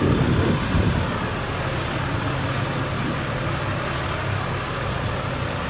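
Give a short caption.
Ford F750 bucket truck engine running steadily while the Versalift aerial boom is lowered hydraulically toward its stowed position.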